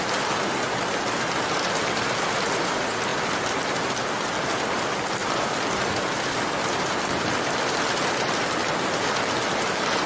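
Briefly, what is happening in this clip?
Rain falling steadily on window glass, an even hiss of drops.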